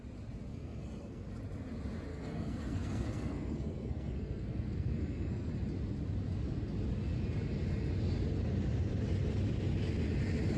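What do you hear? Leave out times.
Double-stack intermodal freight train rolling past.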